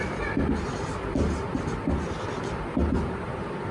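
Marker pen writing on a whiteboard: a string of short, sharp strokes and taps as words are written out.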